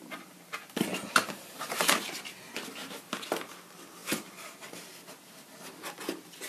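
Hands handling the cardboard packaging in a MacBook Pro box: scattered light taps, scrapes and rustles as the black card folder holding the quick start guide is pulled out of its tray, busiest about a second to two and a half seconds in.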